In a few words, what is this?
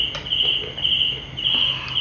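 insect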